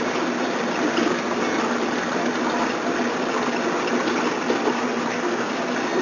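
Steady rush of running water from a saltwater reef aquarium's circulation, with a faint pump hum underneath.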